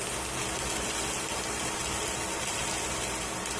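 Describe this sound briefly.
Fish fillets sizzling on aluminium foil in a hot pan: a steady frying hiss with fine crackles, over a faint steady hum.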